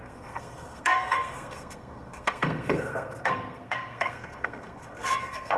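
A car's fan shroud being handled and worked into place around a radiator and engine fan: rubbing and scraping, with a string of sharp knocks and clinks as it bumps against the radiator and fan, some of them ringing briefly.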